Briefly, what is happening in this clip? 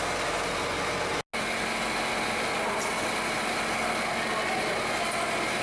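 Automatic bottling line running: conveyors, a bottle labeler and an eight-head pump filler make a loud, steady mechanical hum and hiss.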